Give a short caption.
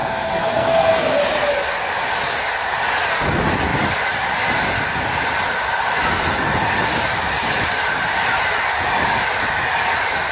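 An electric passenger train passing at speed.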